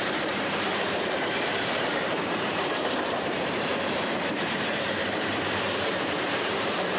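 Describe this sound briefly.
Covered hopper cars of a long freight train rolling past close by: a loud, steady rumble of steel wheels on rail with the repeated clickety-clack of wheels passing over rail joints.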